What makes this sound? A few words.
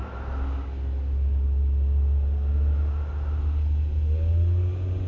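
outboard motor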